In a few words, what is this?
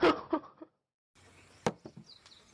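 voice, bird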